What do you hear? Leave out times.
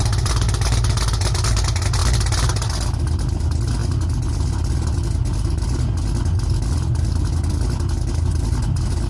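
Cadillac CTS-V's V8 running at a steady cold-start idle through Valvetronic valved mufflers. With the valves open it has a deep rumble with a raspy top.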